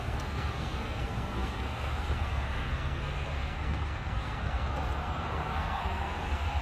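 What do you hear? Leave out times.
Steady low rumble of vehicle engines and road traffic.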